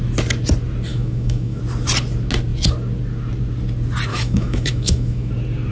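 Tarot cards being flipped through by hand, each card slid off the front of the deck and tucked behind with a faint, crisp flick; about ten flicks, irregularly spaced.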